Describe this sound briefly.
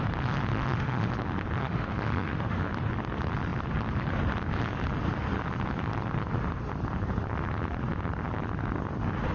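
Steady rush of wind on the microphone mixed with road and engine noise from a vehicle travelling at speed.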